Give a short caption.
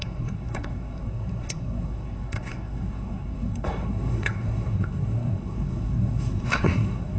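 Scattered small metallic clicks and taps of an open-end wrench on a nut and bolt as a rivnut is tightened by hand in sheet metal.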